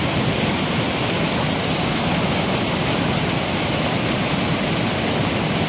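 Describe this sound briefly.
Whitewater of a steep woodland waterfall cascading over rocks: a loud, steady rush.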